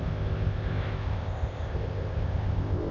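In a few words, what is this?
jet airliner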